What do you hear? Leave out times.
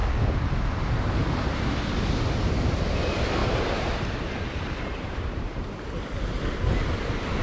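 Gulf of Mexico surf washing onto the beach, with wind buffeting the camera microphone in a gusty low rumble.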